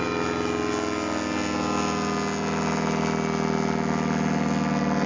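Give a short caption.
Aerolite 103 ultralight's two-stroke engine and propeller droning as it flies past.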